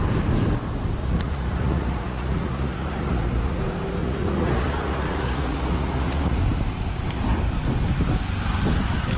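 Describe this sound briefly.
Busy city street traffic: a steady, continuous mix of vehicle engines running and passing.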